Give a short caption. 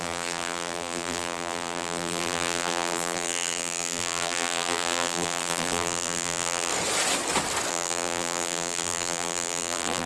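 Choppy sea water rushing and splashing against a kayak, loud and steady.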